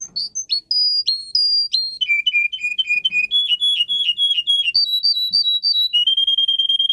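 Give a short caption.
Domestic canary singing: runs of rapid repeated notes that jump from pitch to pitch.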